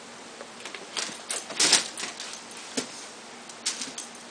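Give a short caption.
Irregular scuffles and clicks of a Pembroke Welsh corgi puppy jumping and pouncing at a feather wand toy.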